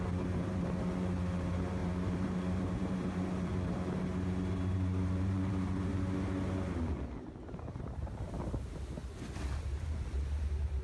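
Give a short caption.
Airboat's engine and air propeller running loud and steady.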